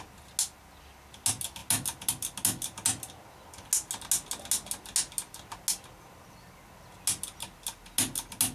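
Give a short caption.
Shimano Altus ST-CT90 trigger shifter clicking through its gears: quick runs of sharp ratchet clicks in about four bursts as the levers are pushed and pulled up and down the six positions. The freshly cleaned pawls are engaging, so the shifter seems to be working.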